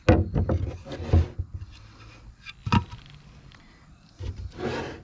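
Pallet wood knocking and rubbing as a long rail is handled and laid across a plastic drum: a clatter of knocks, a single sharp knock about three seconds in, then more thumps and scraping near the end.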